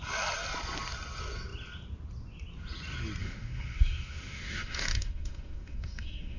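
Spinning reel cranked fast in bursts of a second or two, with short pauses between: a fast reel-and-pause retrieve. There are a few light clicks near the middle.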